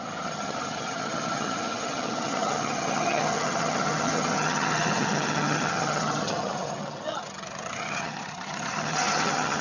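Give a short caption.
ACE tractor's diesel engine running steadily while hitched to two disc harrows.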